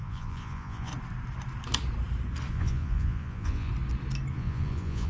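Small metallic clicks and ticks of control cables and their fittings being handled and fitted at a scooter's handlebar, the sharpest click about one and a half seconds in. A steady low hum runs underneath.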